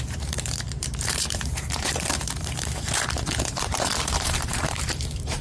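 Plastic trading-card pack wrapper crinkling and tearing as it is opened, a dense run of crackles that dies away about four and a half seconds in.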